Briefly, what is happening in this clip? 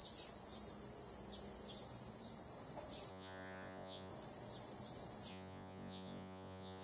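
Insects droning in one steady, high-pitched buzz, with faint short chirps repeating under it.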